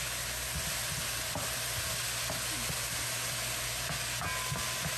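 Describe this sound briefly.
Broccoli, Brussels sprouts and onions sizzling in a hot skillet.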